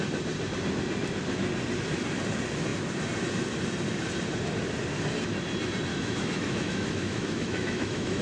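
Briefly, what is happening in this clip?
Freight train of coal cars rolling past, a steady noise of steel wheels running on the rails.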